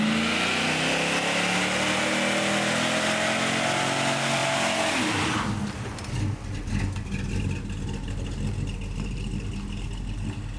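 A car engine revving hard, its pitch climbing and then falling, over a loud hissing screech of spinning tyres. About halfway through the sound cuts to a lower, rougher engine rumble as a car spins its rear tyres in a smoky burnout.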